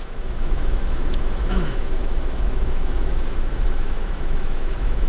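Steady low rumble of a camping car driving at road speed on a paved highway: engine and tyre road noise heard from inside the cab.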